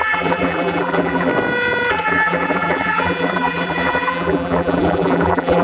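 Fire engine's two-tone siren sounding four alternating notes, about one a second, then cutting off about two-thirds of the way through. Wind rush and road noise from the moving truck run underneath.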